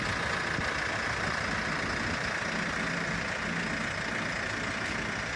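JCB 3CX Sitemaster backhoe loader's diesel engine idling steadily, with one short click about half a second in.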